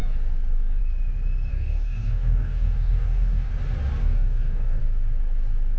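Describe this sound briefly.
Double-decker bus driving, heard from the upper deck.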